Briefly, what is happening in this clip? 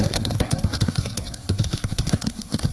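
Typing on a computer keyboard: a fast, uneven run of key clicks as a username is entered at a terminal login prompt.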